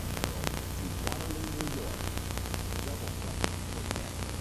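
Steady hiss and low hum with faint scattered clicks: the noise floor of a blank stretch of analog videotape.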